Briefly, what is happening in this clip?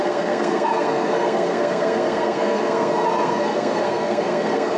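A CTA 2600-series Budd rapid-transit car in motion, heard from inside: the steady hum and whine of its DC traction motors over the rush of wheels on rail.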